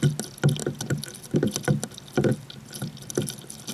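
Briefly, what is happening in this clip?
A canoe being paddled: water sloshing and lapping against the hull.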